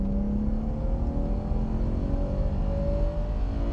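Single-VANOS BMW straight-six under full throttle in second gear, heard from inside the cabin, its note climbing steadily as the revs rise. The VANOS is held off for this logged pull.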